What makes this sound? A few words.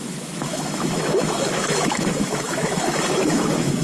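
water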